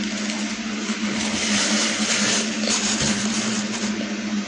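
A steady low hum with faint, irregular eating sounds: a person chewing fried food.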